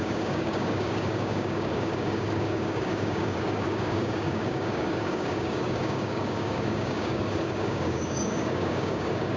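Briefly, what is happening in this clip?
Combine harvester running under load while cutting a dry crop: a loud, steady drone of engine and threshing machinery with a constant low hum.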